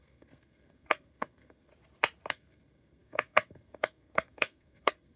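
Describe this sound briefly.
Silicone push-pop fidget toy, its bubbles pressed through one at a time: about fifteen short, sharp pops at an uneven pace, sometimes two or three in quick succession.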